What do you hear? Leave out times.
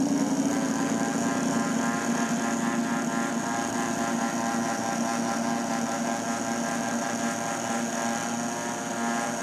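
Engines of a large radio-controlled model Lockheed Super Constellation running as it taxis, several engine notes sounding together.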